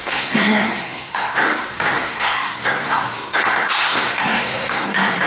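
Table tennis ball being struck back and forth in a rally, sharp clicks of ball on paddle and on the table at an irregular quick pace.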